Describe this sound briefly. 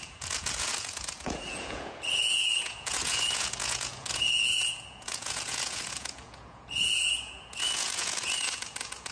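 Fireworks going off in a rapid barrage.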